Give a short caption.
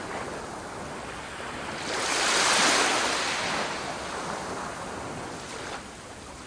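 Small sea waves washing onto a sandy shore.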